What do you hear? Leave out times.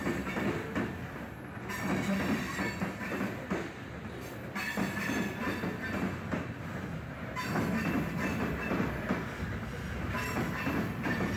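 Loaded covered hopper cars of a freight train rolling past, steel wheels clattering over the rails and squealing briefly on the curve.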